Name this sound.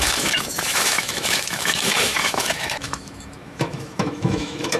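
knife on wood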